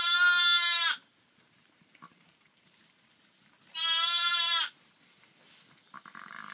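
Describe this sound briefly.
Newborn Texel lamb bleating.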